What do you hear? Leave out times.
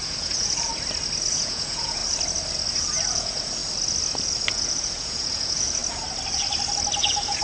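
Outdoor insect chorus: a steady, high, pulsing buzz in two bands.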